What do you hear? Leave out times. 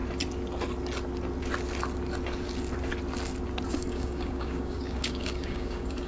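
Close-up eating sounds: scattered small clicks of chewing and crunching, as raw greens and rice are eaten by hand, over a steady low hum.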